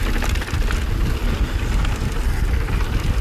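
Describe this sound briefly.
Heavy wind rumble on a handlebar-mounted action camera's microphone as a Santa Cruz Hightower Plus mountain bike descends a dirt trail at speed, its tyres rolling over packed dirt and the bike clattering over bumps.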